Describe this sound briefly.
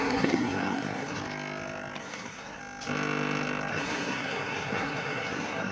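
Spray-extraction vacuum cleaner switched on.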